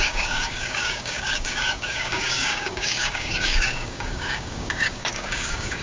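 A long-handled spoon stirring barbecue sauce in a stainless steel stockpot, scraping around the pot, with a couple of sharp clicks about five seconds in.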